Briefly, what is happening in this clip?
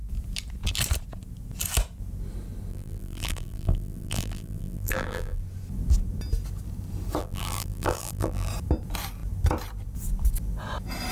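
Knife chopping a pickle on a wooden cutting board: a series of sharp, irregular taps and knocks.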